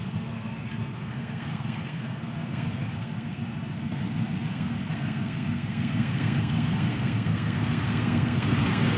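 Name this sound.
train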